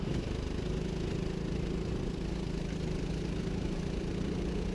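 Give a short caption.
Go-kart's single 200cc engine running hard under the driver.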